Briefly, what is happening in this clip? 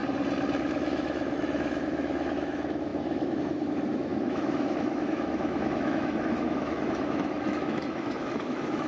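Diesel train engine running steadily.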